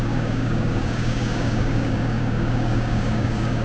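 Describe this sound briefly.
Steady low hum with an even faint hiss, unchanging throughout: room tone.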